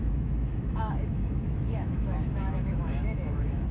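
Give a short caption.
Steady low roar inside the cabin of an Airbus A319 airliner, its engines and the rushing airflow heard from a window seat over the wing as it descends. Indistinct passenger voices murmur underneath.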